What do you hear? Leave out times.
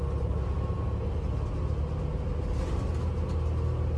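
Inside the cabin of a 2010 New Flyer DE40LFA diesel-electric hybrid bus cruising at speed: a steady, loud low rumble of its Cummins ISL diesel engine and the road, with a faint whine over it that wavers slightly in pitch.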